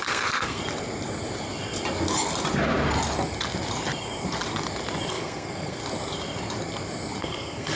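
Antique kerosene hot-air engine fan running, a soft steady mechanical noise with a few light clicks, and a louder scuff about two and a half seconds in.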